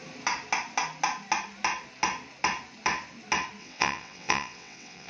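A measuring cup of thick yogurt rapped against the rim of a stainless steel mixing bowl to knock the yogurt out: about a dozen sharp, ringing metallic taps, quick at first, then about two a second.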